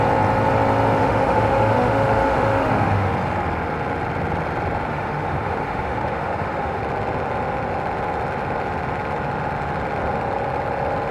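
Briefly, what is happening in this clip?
O.S. FT-120 Gemini II twin-cylinder four-stroke glow engine of a 25% SIG Spacewalker II model plane running steadily in flight, recorded from the plane's own cowl.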